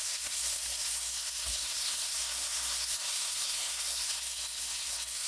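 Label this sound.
frying sausage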